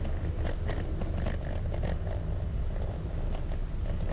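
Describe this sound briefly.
Electric scooter rolling over brick paving: a steady low rumble from its small wheels, with irregular rattles and clicks as it crosses the joints between the bricks.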